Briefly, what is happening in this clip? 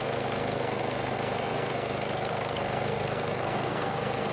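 John Deere JS63C walk-behind lawnmower's single-cylinder petrol engine running steadily at a constant speed.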